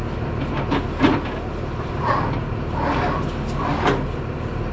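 Boat engine running steadily with a low rumble, with a few scattered clicks and knocks over it.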